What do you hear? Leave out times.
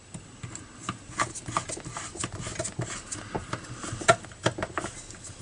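Screwdriver tightening the plastic top-cover screws of a Partner P352 chainsaw: a run of small, irregular clicks and ticks.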